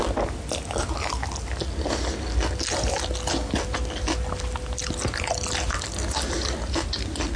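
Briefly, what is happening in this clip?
Close-miked crunching of puffy krupuk crackers being bitten and chewed.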